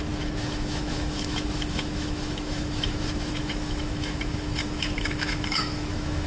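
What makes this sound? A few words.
ratchet spanner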